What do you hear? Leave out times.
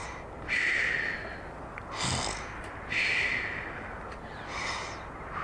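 A person snoring.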